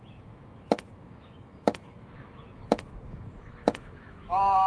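Regular ticking, one sharp tick a second. About four seconds in, a steady pitched tone sounds for about a second.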